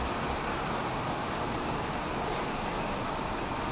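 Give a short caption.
Steady rumble and hiss of an underground metro station platform, with a constant high-pitched whine over it.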